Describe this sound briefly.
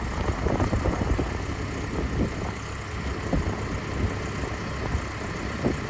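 Case 580 Super N backhoe loader's diesel engine running while the backhoe boom and bucket are worked.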